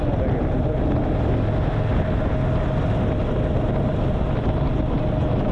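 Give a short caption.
A motorcycle on the move: wind rushing over the microphone and the engine's drone, with a faint steady tone running through it.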